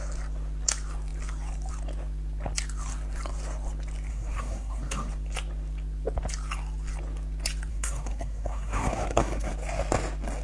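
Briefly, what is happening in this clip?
Close-miked mouth sounds of a person biting and chewing food.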